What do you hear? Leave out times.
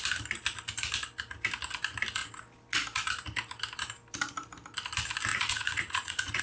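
Royal Kludge RK68 mechanical keyboard with lubed brown switches being typed on fast.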